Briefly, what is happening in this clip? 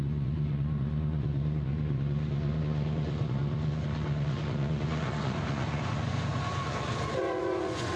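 BNSF freight train with GE diesel locomotives approaching and passing. The engines' low drone grows louder as they near.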